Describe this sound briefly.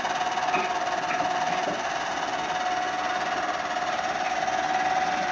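AndyMark DC gearmotor running steadily, driving a roller chain and a toothed timing belt over plywood pulleys: a steady whine over a busy mechanical noise. A few sharp knocks break in.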